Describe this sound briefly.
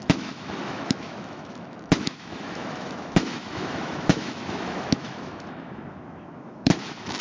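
Consumer fireworks cake, the С9011 'Императорский' multi-shot battery, firing shot after shot.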